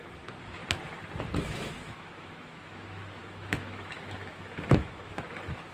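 Hands handling yarn and stitching it into a stretched canvas: soft rustling of yarn and fabric with a few sharp taps, the loudest about four and a half seconds in.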